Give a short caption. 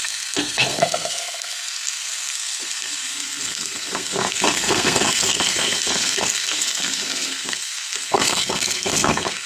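Chakuli pitha, a thin rice-batter pancake, sizzling on a hot pan.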